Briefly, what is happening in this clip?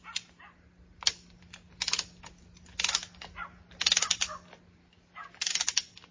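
Ratchet wrench clicking in a series of short bursts as it is swung back and forth on a hex plug of a John Deere hydraulic pump, over a steady low hum.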